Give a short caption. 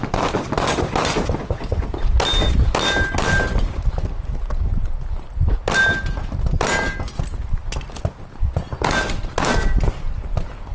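Pistol shots fired in quick strings of two to five, with the ring of steel target plates being hit after many of them.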